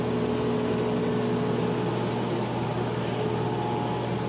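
Steady machine hum with a low buzz and a few held tones; one of the middle tones drops out about two seconds in.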